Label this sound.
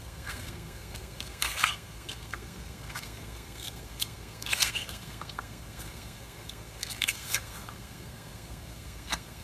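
book pages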